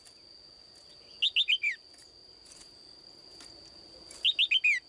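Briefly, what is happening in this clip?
Female red-whiskered bulbul calling in a cage.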